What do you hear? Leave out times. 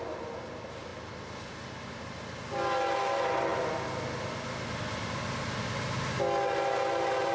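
A diesel freight locomotive's air horn sounds a series of blasts, long ones and a short one, as it approaches.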